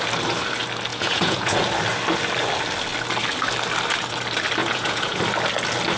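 Pot of potato greens cooking with freshly added red palm oil: a steady sizzle, with scattered short clicks of a spoon stirring against the pot.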